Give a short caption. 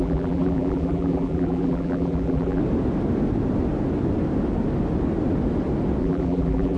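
Steady low rumbling noise.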